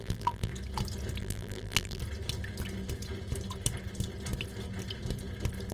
Muzej norosti, Museum des Wahnsinns, courtyard, Trate, Slovenia - rain, inside of the temporary fontain